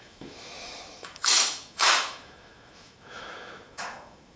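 Crosman DPMS CO2-powered BB rifle firing two semi-auto shots about half a second apart, each a sharp crack. A few much fainter ticks follow near the end.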